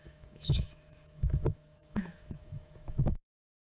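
Several short, dull thumps and knocks close to the microphone over a faint steady hum, then the sound cuts off abruptly about three and a half seconds in.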